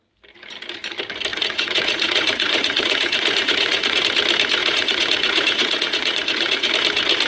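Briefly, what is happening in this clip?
Black domestic sewing machine stitching a straight seam at a steady, fast clatter.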